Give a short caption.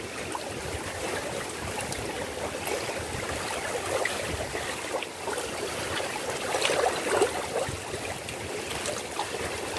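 Sea water lapping and slapping irregularly against a bamboo fishing platform, with wind buffeting the microphone in a low rumble.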